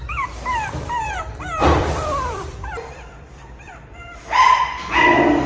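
Young puppies whining: a run of short, high squeaks, each falling in pitch, two or three a second. About four seconds in, a louder, steadier high-pitched sound comes in.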